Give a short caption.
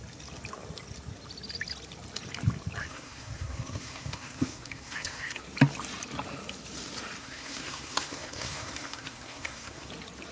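Fish thrashing in a shallow muddy puddle.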